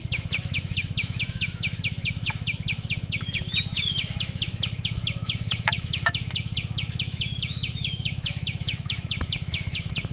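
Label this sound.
insect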